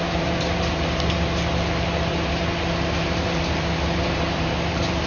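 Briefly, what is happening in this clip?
Steady heavy rain pattering on wet paving and leaves, with a steady machine hum underneath.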